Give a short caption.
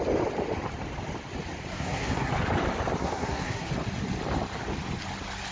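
Small waves breaking and washing up a sandy beach in a steady hiss of surf.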